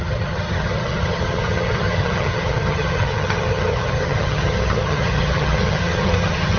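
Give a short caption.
Dodge Journey SUV creeping slowly up a driveway toward the microphone, its engine running at low speed and growing steadily louder as it approaches.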